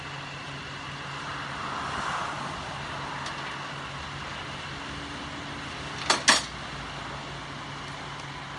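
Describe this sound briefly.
Flatbed tow truck's engine running steadily, with passing highway traffic swelling and fading.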